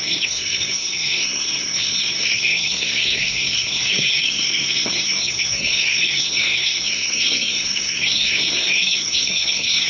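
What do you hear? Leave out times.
Insects chirring, a dense shimmering chorus with two thin steady high tones above it.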